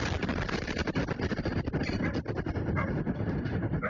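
Blast wave from a cruise-missile explosion picked up by a home security camera's microphone. It starts suddenly and goes on for about four seconds of dense, loud rumbling noise full of rattling and clatter as windows and doors are battered.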